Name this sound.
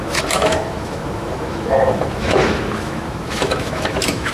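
socket wrench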